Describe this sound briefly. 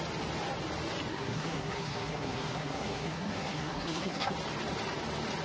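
Engine-driven grinding mill for wet spices such as galangal, running steadily under load, with a couple of short knocks as pieces go through the grinding chamber.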